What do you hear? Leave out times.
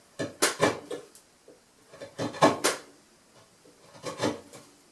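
Carving chisel pushed by hand through very hard zelkova (keyaki) wood, paring a finishing cut: bursts of short, crisp slicing and scraping strokes, five clusters in all.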